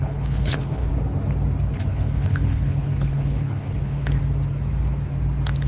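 Outdoor background noise: a steady low hum and rumble, with a faint high insect drone and two light clicks, one about half a second in and one near the end.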